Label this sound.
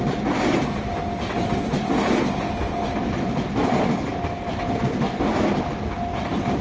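level crossing, train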